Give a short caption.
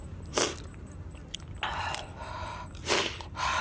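A person biting and chewing a crisp lettuce leaf wrapped around small raw fish, close up.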